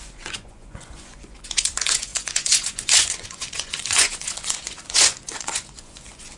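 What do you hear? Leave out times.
Wrapper of an Upper Deck Artifacts hockey card pack crinkling and tearing as it is opened by hand, in two spells of crackling.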